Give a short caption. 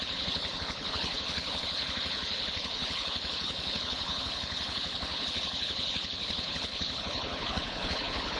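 Homemade table circular saw driven by a small stationary engine, ripping sengon wood.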